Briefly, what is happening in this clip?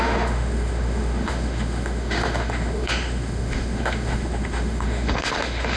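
Kitchen utensil clatter: a spoon clinking and scraping against a bowl and jars in a few sharp knocks.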